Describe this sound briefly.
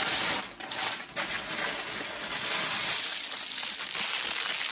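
Clear plastic packaging rustling and crinkling in quick, irregular crackles as packaged hair bundles are dug out of a bag and handled.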